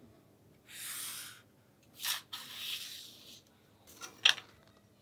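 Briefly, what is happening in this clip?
Twin-tip marker drawing straight lines along a clear plastic ruler on paper.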